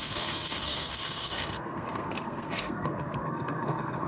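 Gas burner of a Regner live-steam tram loco hissing loudly as the loco runs in reverse. The burner's collar still lacks its secondary air hole, and the owner finds the burner noisier and more ragged than on his other Regners. Under two seconds in the hiss drops away sharply, leaving fainter, fast ticking from the running loco.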